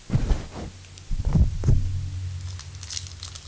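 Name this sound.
card pack wrapper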